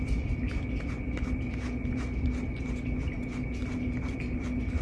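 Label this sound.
brush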